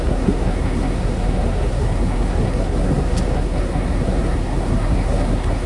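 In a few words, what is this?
boat engine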